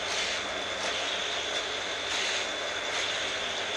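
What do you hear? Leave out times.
Battery-powered Hot Wheels track boosters running with a steady electric whine.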